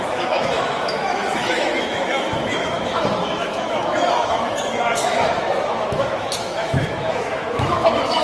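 Basketballs bouncing on a hardwood gym court in scattered thumps, over a steady hubbub of background voices from players and spectators in a large gym hall.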